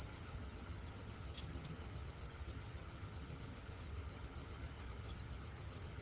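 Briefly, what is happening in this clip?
Cricket chirping: a high-pitched, fast, evenly pulsed chirp that goes on unbroken.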